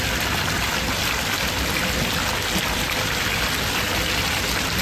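Water splashing and trickling steadily from a tiered stone garden fountain.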